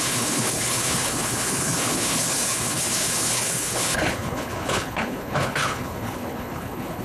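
Steady hiss of kitchen background while thick cake batter is poured into a paper-lined tray. After an abrupt change about three and a half seconds in, four sharp clicks come within a second as a long blade is pressed down through a sheet of baked Taiwanese castella to the table beneath.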